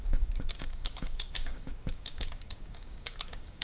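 Typing on a computer keyboard: a quick, uneven run of keystroke clicks over a low steady hum.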